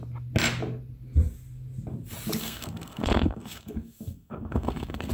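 Handling noise from the camera being moved: a few knocks, about half a second in and again a little later, and a louder rustle about three seconds in.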